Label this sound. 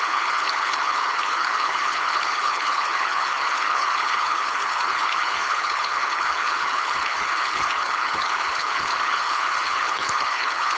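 rain sound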